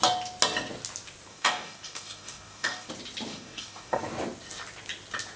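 A metal spatula or skimmer scraping and clinking against a metal wok again and again, while duck beaks fry in the shallow oil with a faint sizzle. Some strikes ring briefly.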